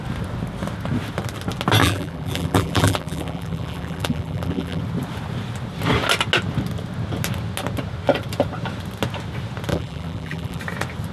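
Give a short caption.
Metal cookware being handled.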